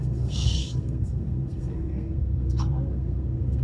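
Steady low rumble of an airliner cabin in flight, with a single short "shh" hush about half a second in.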